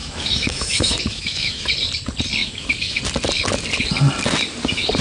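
Shirt fabric rubbing and brushing against a chest-mounted camera, with irregular footsteps and crackles through grass and undergrowth.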